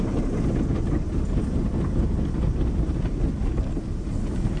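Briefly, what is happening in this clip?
Automatic car wash heard from inside the car: a steady rumble and swish of the rotating brushes and water against the body, growing a little louder.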